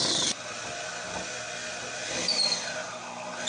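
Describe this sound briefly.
Corded power drill working on a galvanized steel pipe flange fixed to a wood block: two loud bursts, each with a whine that falls in pitch.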